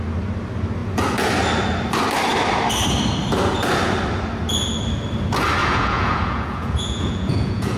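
Squash rally: the ball is struck by rackets and smacks off the court walls in a dozen or so sharp knocks at irregular intervals, the loudest about five and a half seconds in. Short high squeaks of rubber-soled shoes on the wooden court floor come between the shots.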